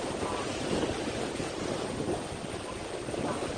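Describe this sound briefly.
Wind buffeting the microphone over a steady rush of waves on open water.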